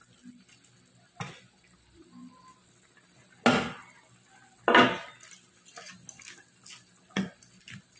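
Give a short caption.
Scattered clinks and knocks of a spatula and utensils against a wok, with light splashing of broth, as moringa noodles are dropped in and stirred.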